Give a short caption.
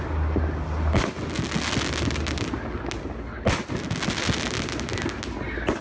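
A 12-shot 2.5-inch aerial shell firework cake firing.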